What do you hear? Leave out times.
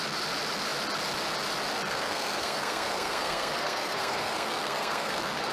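Steady loud rush of wind over the microphone on a high-speed roller coaster ride.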